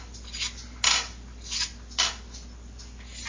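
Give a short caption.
Small metal parts (a mandrel rod and steel and brass bushings) clicking and clinking as they are handled and set down on a sheet-metal bench top. A string of sharp clicks.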